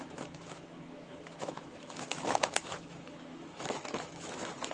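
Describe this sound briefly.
Plastic Oishi Pillows snack bag crinkling as it is handled, in several bursts of rustling.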